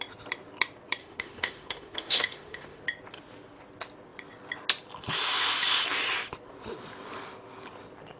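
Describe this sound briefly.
Close-miked eating of bibim noodles: many sharp clicks of chopsticks against a plate, chewing and mouth sounds, and noisy slurps of noodles.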